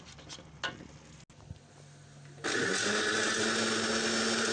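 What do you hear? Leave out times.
A few faint clicks.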